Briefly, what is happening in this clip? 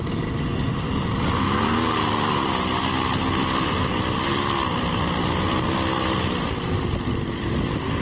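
Paramotor trike's engine and propeller revving up and down.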